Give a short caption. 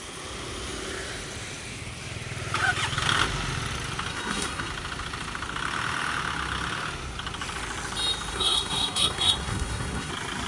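Small Cửu Long dump truck's diesel engine running at idle, with motorbikes passing on the road.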